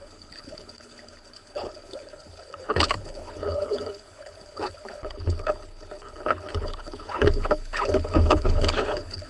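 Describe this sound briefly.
Underwater sound picked up by a spearfisher's camera: water moving past, scattered sharp clicks and knocks, and a faint steady high tone.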